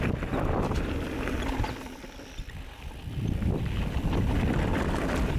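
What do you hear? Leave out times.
Mountain bike ridden fast down a dirt singletrack. Wind buffets the microphone, the tyres rumble over dirt and gravel, and the bike knocks and rattles over bumps.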